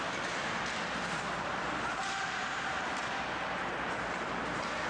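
Ice hockey arena sound during play: a steady wash of rink noise from skating players and the echoing hall, with a few faint sharp clicks of sticks or puck.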